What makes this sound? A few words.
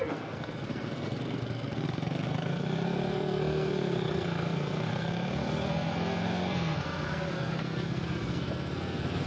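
motorcycle engine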